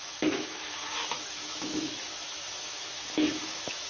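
Pastel pastries sizzling steadily in hot frying oil. A metal spatula knocks sharply against the pan twice, about half a second in and near the end, as the pastries are turned.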